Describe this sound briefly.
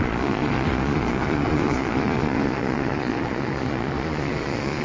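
Atlantic surf rolling in and breaking on the beach, a steady wash of waves, with wind on the microphone.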